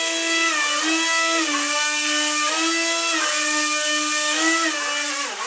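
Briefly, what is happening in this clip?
Small electric motors driving the propellers of a styrofoam-tray RC airboat, whining as they spin up, running steadily with shifts in pitch.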